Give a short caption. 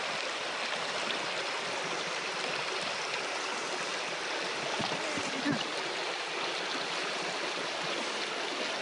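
Shallow mountain stream running over a stony bed: a steady, even rush of water.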